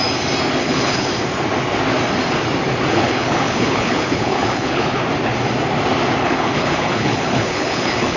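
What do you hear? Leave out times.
Long container freight train rolling past: a loud, steady rumble of wagon wheels on the rails with a faint high wheel squeal.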